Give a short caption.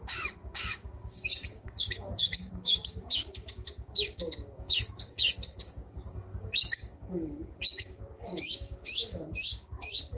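Caged long-tailed shrike (cendet) calling busily in full voice.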